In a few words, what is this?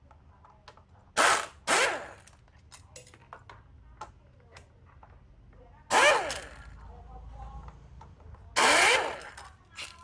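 impact wrench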